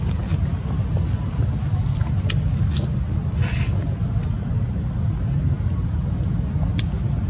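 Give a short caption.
Steady high-pitched insect shrilling, like crickets or cicadas, over a low steady rumble, with three short sharp clicks.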